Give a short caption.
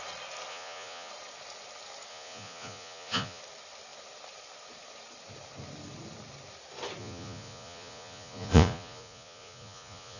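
Zucchini and carrot fritter batter sizzling in hot oil in a stainless steel pot.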